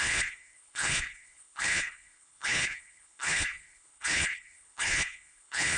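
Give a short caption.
Duck quacking.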